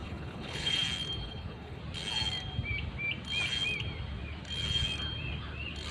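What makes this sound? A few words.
fishing reel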